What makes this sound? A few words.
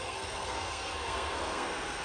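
jet airliner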